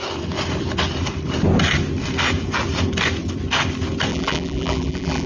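Dry breadcrumbs crunching and rustling under the fingers as they are pressed onto an egg-coated piece of chicken: a run of short, uneven crackles from about one and a half seconds in, over a faint steady hum.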